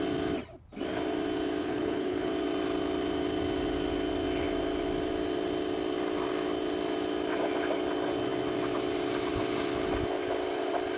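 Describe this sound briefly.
Pressure washer running steadily while its jet sprays the wooden fence boards: a constant motor-and-pump hum over the hiss of the spray.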